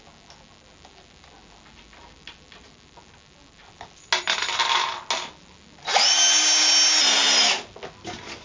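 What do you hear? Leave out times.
Cordless drill boring pilot holes into wooden strips.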